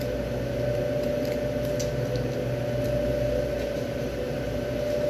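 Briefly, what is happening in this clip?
Steady machine hum with a held mid-pitched tone, under scattered light clicks and taps of a knife working along beef rib bones on a plastic cutting board.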